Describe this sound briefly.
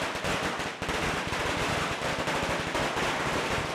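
A long string of Chinese firecrackers going off in a continuous, rapid crackle of bangs, with two brief dips in the barrage.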